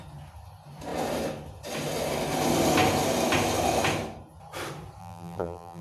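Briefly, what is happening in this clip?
A hand-held turning tool cutting a spinning wooden spindle on a treadle lathe built from a Singer treadle sewing machine.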